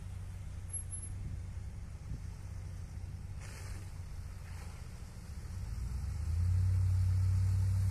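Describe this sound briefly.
Jeep Grand Cherokee SUVs driving slowly along a dirt track.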